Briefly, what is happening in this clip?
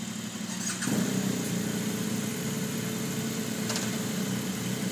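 Adventure motorcycle engines idling.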